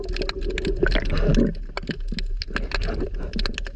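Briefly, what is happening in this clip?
Underwater sound through a camera housing: a dense, irregular crackle of clicks over a low rumble of moving water.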